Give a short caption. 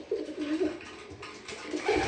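Domestic racing pigeons cooing in a loft, in several repeated bouts.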